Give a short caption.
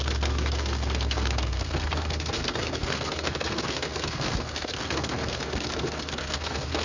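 Heavy rain pelting a vehicle's roof and windshield, heard from inside the cabin: a loud, dense patter of sharp drops over a steady low rumble.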